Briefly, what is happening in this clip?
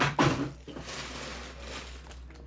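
Foil wrapper of a sealed trading-card pack crinkling as it is picked up and handled, in a run of irregular crackles.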